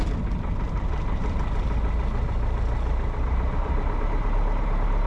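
Piper Cherokee PA-28-140's four-cylinder Lycoming O-320 engine and propeller idling steadily just after starting, heard from inside the cabin.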